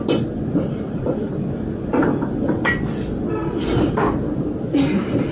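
Household clatter: a handful of sharp knocks and clinks, some briefly ringing, the loudest about four seconds in, over a low steady background hum.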